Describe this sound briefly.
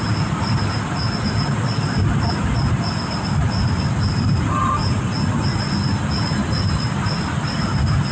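Night insects chirping in a steady high-pitched pulse, over a low, uneven rumbling background noise.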